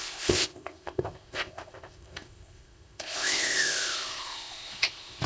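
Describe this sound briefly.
Sanding dried wood filler flush on plywood: scratchy rubbing strokes with a few sharp knocks.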